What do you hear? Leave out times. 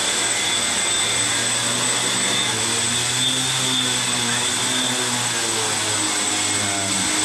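DroidWorx SkyJib Light X4 octocopter's eight brushless motors and propellers running on a test stand: a loud, steady whirr with a high whine, its pitch shifting a little mid-way.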